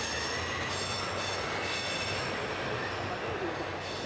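A diesel railcar passing on the Tadami Line with a steady rumble and low engine hum, and high-pitched wheel squeal that comes and goes.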